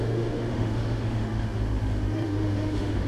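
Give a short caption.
Suzuki GSX-S750's inline-four engine running at steady part-throttle cruise, a constant low hum over wind noise.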